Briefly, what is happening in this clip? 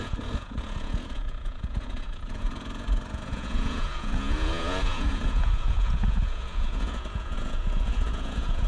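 Dirt bike engine revving up and down repeatedly while being ridden, its pitch rising and falling again and again with the throttle.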